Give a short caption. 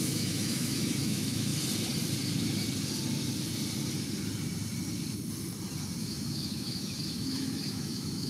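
Outdoor ambience: a steady low rumble.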